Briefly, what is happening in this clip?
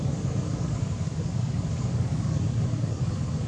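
A steady low rumble of background noise throughout, with no distinct calls or knocks standing out.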